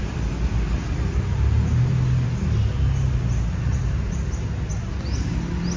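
Steady low rumble of road traffic. From about three seconds in, a run of short, high bird chirps repeats about three times a second.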